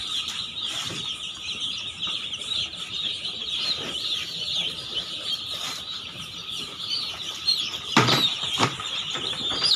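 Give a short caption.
A crowd of day-old chicks peeping continuously, many high, short, falling chirps overlapping.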